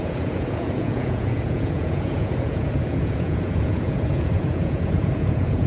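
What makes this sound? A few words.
boat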